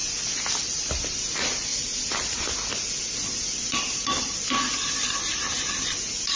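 Scattered sharp clicks and taps on a bowl, a few with a brief ringing tone, as dried mint leaves are crumbled from a packet into a bowl of raita, over a steady faint hiss.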